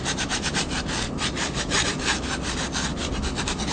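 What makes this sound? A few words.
cheese grater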